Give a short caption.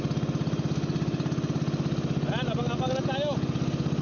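Small outrigger boat's engine running steadily under way, with a man's voice heard over it at times.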